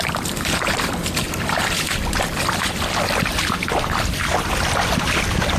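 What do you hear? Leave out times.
Footsteps squelching and splashing through wet mud and shallow water, an irregular series of short sloshes and clicks.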